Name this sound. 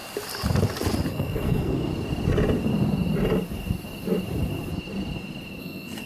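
big cat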